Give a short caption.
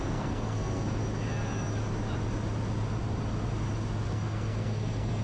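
Engine and propeller of a single-engine high-wing jump plane running steadily in flight, heard inside the cabin as a loud steady drone with a low hum and wind rush.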